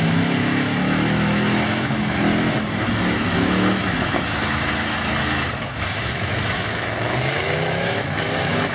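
Several V8 truck engines running and revving together, their pitches rising and falling against each other, with one revving up harder for a couple of seconds near the end.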